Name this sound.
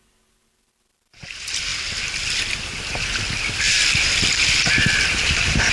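waves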